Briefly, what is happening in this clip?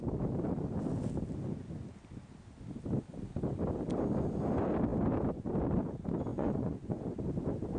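Wind buffeting the microphone in gusts.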